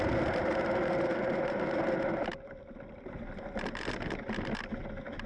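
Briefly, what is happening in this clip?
Mountain bike riding on a gravel trail, heard from a handlebar-mounted camera.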